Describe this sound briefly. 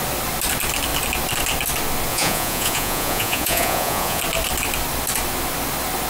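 Computer keyboard typing in short irregular bursts of keystrokes with brief pauses between them.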